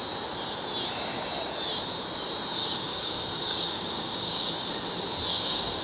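Insect chorus trilling steadily at a high pitch, swelling and fading about once a second.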